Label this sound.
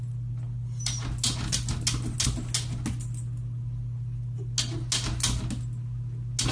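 dog claws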